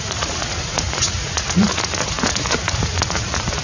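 Rain pattering on forest leaves and branches: a dense, irregular patter of drop ticks over a low rumble, with one short low squeak about one and a half seconds in.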